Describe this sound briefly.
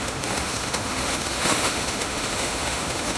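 Peacock Fountain multi-effect ground firework burning: a steady rushing hiss of spraying sparks, broken by a few sharp cracks and pops.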